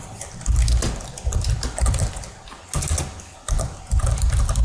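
Typing on a computer keyboard: key clicks in short, uneven bursts with brief pauses between them.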